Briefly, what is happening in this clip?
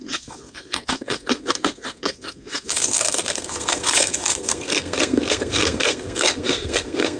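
Close-miked chewing of lumps of charcoal.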